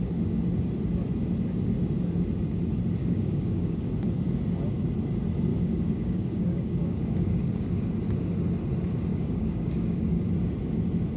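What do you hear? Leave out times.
Steady cabin noise inside a Ryanair Boeing 737 airliner descending on approach: an even, low drone of the jet engines and air rushing past the fuselage, with a constant low hum.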